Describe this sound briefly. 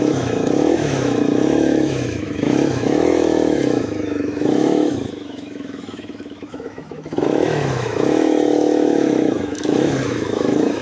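Motorcycle engine running under way, revving up and down with its pitch rising and falling.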